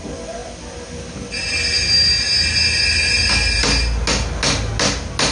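A hand hammer struck about seven times in quick succession, roughly three blows a second, in the second half, during chainsaw repair work at the bench. A faint steady high whine runs underneath.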